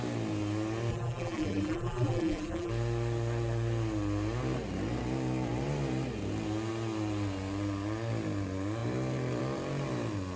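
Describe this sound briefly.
Two-stroke chainsaw running hard as it cuts through a large tree trunk, its engine pitch rising and falling over and over as the load changes.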